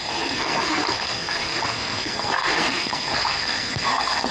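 Shallow stream water splashing and sloshing as a person paddles his hands in it and then wades through it, with a single sharp click about four seconds in.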